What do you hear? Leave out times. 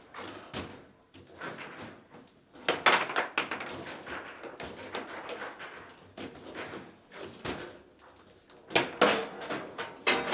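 Table football in play: the hard ball struck by the plastic men, rods sliding and banging against the table, giving irregular sharp knocks and clacks.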